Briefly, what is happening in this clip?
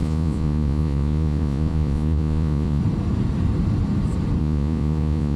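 Airbus A320 cabin noise on final approach.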